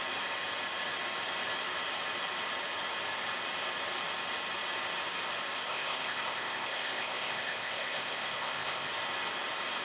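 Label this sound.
jet engine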